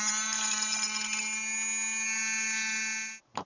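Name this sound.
electric motor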